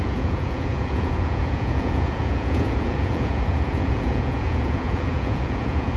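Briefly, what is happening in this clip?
Seibu 2000 series electric train running at speed, heard from inside the driver's cab: a steady low rumble of wheels on rail and running gear, with no change through the stretch.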